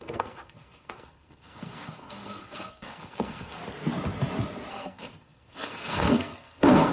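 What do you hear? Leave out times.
A cardboard box being opened and handled: scattered taps and scrapes, a stretch of rustling and scraping.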